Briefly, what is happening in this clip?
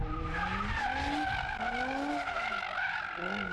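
Front-wheel-drive Toyota Camry doing donuts: its engine revs rise and fall over and over above a steady tire squeal.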